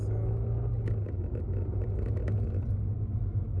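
Steady low rumble of a car in motion, heard from inside the cabin: engine and road noise.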